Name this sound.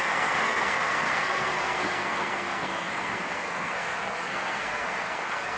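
bus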